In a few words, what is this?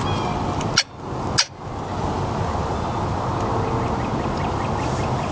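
click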